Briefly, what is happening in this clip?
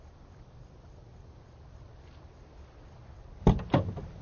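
Car door of a Volkswagen Passat GL estate.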